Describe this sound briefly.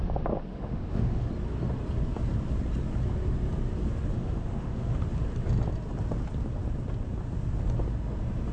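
A 2020 Toyota 4Runner TRD Off Road driving along a dirt trail: a steady low rumble of its 4.0-litre V6 and tyres on dirt, with wind buffeting the microphone.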